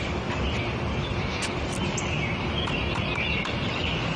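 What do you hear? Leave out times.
Outdoor garden ambience: small birds chirping and twittering over a steady background hiss.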